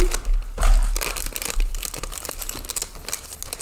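Paper and plastic packaging rustling, crinkling and tearing in irregular crackles as punch-out sticker sheets are taken out of a stationery kit.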